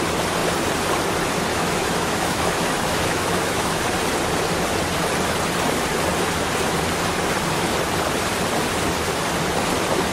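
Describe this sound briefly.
Waterfall and river rapids: a steady rush of water spilling over rocks.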